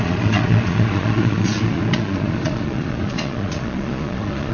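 Metal cooking utensils clicking and scraping against a frying pan as stir-fried noodles are tossed and mixed: a handful of sharp, irregular clicks over a steady background hum.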